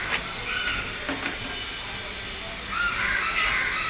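A crow cawing a few times in the background, with a few light clicks of a plastic jar being handled.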